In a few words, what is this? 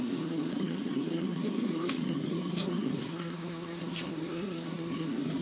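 machine hum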